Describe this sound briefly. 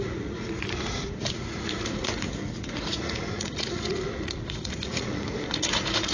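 Small plastic bag of game pieces crinkling as it is handled.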